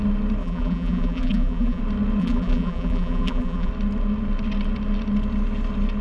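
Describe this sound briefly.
John Deere 7920 tractor's six-cylinder diesel engine running steadily as the tractor drives, heard close up from the bonnet as a continuous drone.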